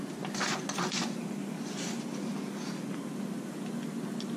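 A sheet of printer paper being laid down and handled on a table, with a brief rustle of paper about a second in. After that the room is quiet apart from a faint steady low hum.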